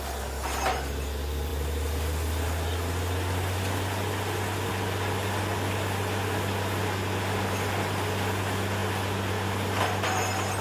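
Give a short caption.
Truck-mounted borewell drilling rig running while drilling: its engine and air compressor drone steadily.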